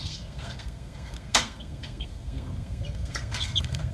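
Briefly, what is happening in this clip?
Ten-day-old chicks peeping in short, high chirps while they feed, with scattered sharp clicks among them.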